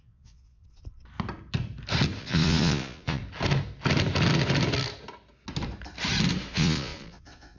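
Cordless impact driver running in several bursts of about a second each, driving fasteners for the garage door opener's ceiling mounting brackets, with lighter metal clicks between and after.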